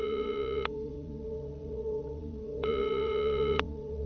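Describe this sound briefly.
Telephone ringing tone heard on the line while a call is placed.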